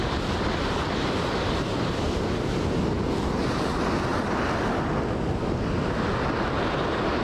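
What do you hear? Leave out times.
Ocean surf breaking and washing up a pebble beach, heard as a loud, steady rush, with wind buffeting the microphone.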